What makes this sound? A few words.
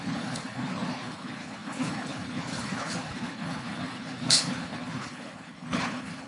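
background noise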